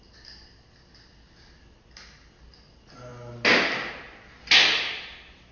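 Two sharp metal clanks about a second apart, each ringing out briefly, as steel parts or tools are handled on a steel bench.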